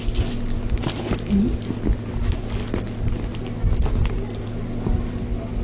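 Small scissors snipping through bubble wrap and plastic packaging, with irregular clicks and crinkling as the wrap is cut and handled.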